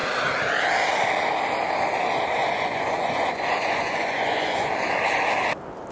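Handheld butane torch burning with a steady jet hiss, its flame held to kindling; it cuts off suddenly about five and a half seconds in, followed by a few faint clicks.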